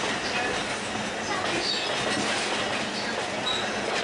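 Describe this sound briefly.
Alishan Forest Railway narrow-gauge train running, heard from on board.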